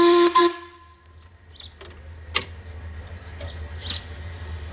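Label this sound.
steam locomotive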